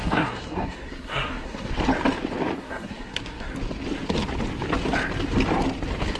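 Full-suspension mountain bike descending a rocky dirt trail at speed: tyres crunching over dirt and stones, with frequent knocks and rattles from the bike over the rough ground and a low rumble of wind on the microphone.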